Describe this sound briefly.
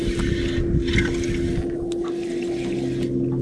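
A boat motor hums steadily, with scattered short knocks and rustles on top.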